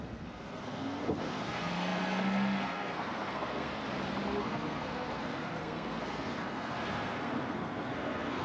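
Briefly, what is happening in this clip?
City street traffic: cars passing steadily on the road alongside.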